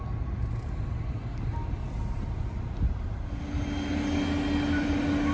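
A low, noisy rumble with a single thump about two and a half seconds in. About three and a half seconds in, a louder steady engine drone with a hum takes over: a heavy crane truck's engine running.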